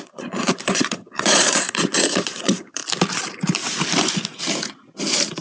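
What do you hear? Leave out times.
Cardboard shipping box being torn and pulled open by hand: irregular ripping and rustling of the cardboard flaps, with crinkling of bubble-wrap packing inside.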